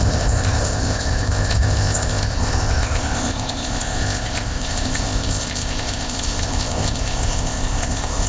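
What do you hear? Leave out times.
Flour-coated chicken pieces frying in a pan of shallow oil: a steady sizzle. The oil is a little cooler than ideal.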